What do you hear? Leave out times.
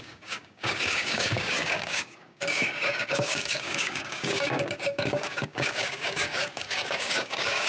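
Rigid foam strips scraping and rubbing against a wooden window buck frame as they are worked into it.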